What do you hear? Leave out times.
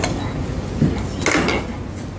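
Tableware clinking and knocking: about half a dozen sharp clinks.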